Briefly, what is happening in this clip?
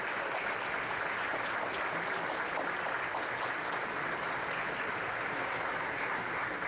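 Audience applauding.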